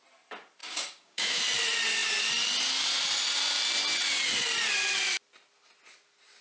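Electric drill mounted in a drill-press stand runs for about four seconds, boring a hole through a wooden disc: a steady whine whose pitch drifts a little, starting and stopping abruptly. A couple of short wooden knocks come about half a second in, just before it.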